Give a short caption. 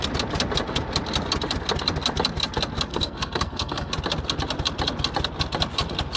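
Tractor-mounted Vicon pendulum fertiliser spreader running off the PTO, its swinging spout mechanism making a fast, even mechanical clatter over the steady tractor engine.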